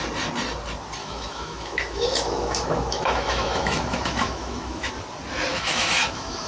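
Sandpaper wrapped round a small wooden block rubbed by hand over a white PU-lacquered door panel, sanding it back between coats. Quiet, uneven scratchy strokes with a few sharp clicks.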